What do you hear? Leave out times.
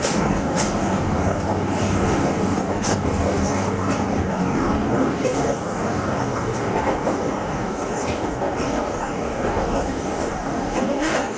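Aizu Railway AT-650 diesel railcar running, heard from inside the car: a steady engine drone with wheels clicking over rail joints now and then.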